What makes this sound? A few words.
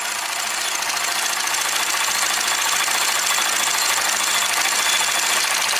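film camera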